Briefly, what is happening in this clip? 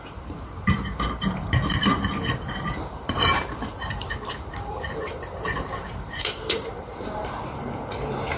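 Metal fork clinking and scraping against a plate while pasta is twirled and picked up.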